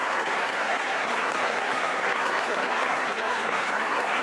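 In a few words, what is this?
applause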